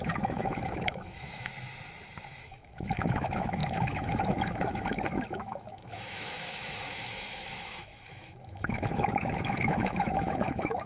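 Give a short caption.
Scuba regulator breathing, muffled through an underwater camera housing.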